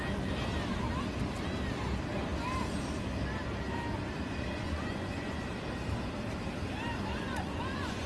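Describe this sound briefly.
Soccer-field ambience: distant players and spectators calling and chattering, none of it clear, over a steady low background noise.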